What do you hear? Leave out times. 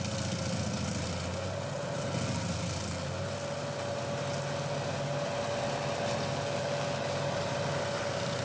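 Carlton tracked, remote-controlled stump grinder running, its cutter wheel grinding into a tree stump.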